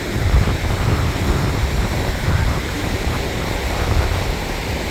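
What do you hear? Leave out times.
Mountain stream rushing over boulders, a steady hiss of water, with wind buffeting the microphone in low, gusty rumbles.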